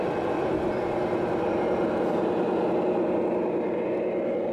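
Radio-controlled model truck driving by, with a steady engine-like drone over the din of a busy exhibition hall.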